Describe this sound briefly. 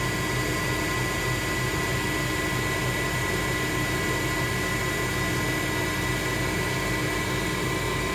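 VFD-driven CNC mill spindle running.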